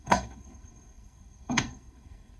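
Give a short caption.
Sharp plastic-and-metal clicks and knocks from a VW T3's round headlamp unit being handled and its H4 bulb plug worked loose.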